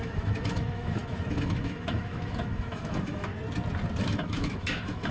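Kuba GL 1800 MAX tricycle's motor running steadily under load as it climbs a rough dirt hill track, with a steady whine over a low rumble and frequent knocks and rattles from the bumps.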